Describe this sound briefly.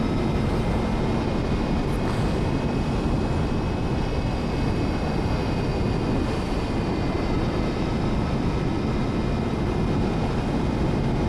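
Yamaha MT-10 SP's crossplane inline-four engine pulling hard.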